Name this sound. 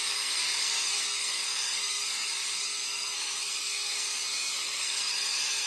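hair dryer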